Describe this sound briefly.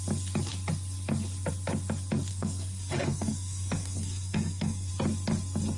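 Shrimp sizzling in a nonstick frying pan while a spatula stirs them.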